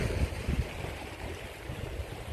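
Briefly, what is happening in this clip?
Fast-flowing floodwater rushing past a sluice gate: a steady wash of water noise.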